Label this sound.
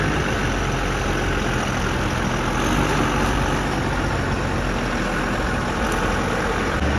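truck engine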